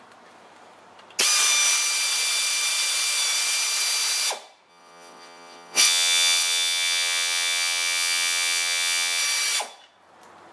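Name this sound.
air ratchet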